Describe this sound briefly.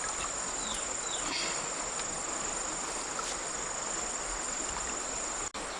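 A high, steady insect trill over the even wash of a flowing river, with a couple of brief handling noises.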